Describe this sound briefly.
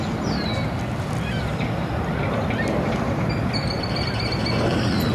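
Steady low rumble of city traffic, with a couple of short, falling bird chirps above it.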